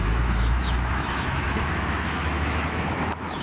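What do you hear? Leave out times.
Outdoor ambience: small birds chirping in short, scattered notes over a steady hiss and low rumble.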